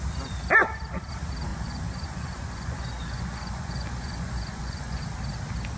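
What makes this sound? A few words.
dog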